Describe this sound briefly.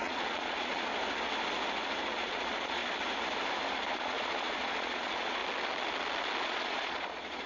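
Small motorboat under way: a steady engine hum under a constant loud rush of water and wind.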